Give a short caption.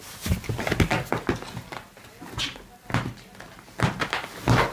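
A cat scrambling out from under a sofa cushion onto the upholstered seat: rustling fabric and a string of irregular soft thumps from its paws and body.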